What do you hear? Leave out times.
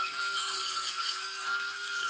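Angle grinder with a sanding pad running steadily on wet cured epoxy resin, a steady motor whine over the hiss of the pad rubbing the surface.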